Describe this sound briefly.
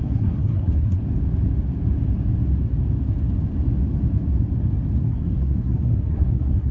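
Inside the cabin of an Airbus A350-1000 during takeoff and climb-out: its Rolls-Royce Trent XWB engines at takeoff thrust and the airframe make a steady, deep rumble.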